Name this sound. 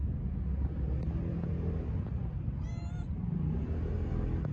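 cat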